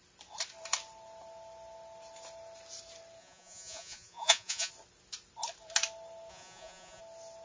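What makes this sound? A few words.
cassette player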